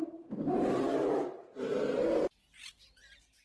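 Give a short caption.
Polar bear roaring.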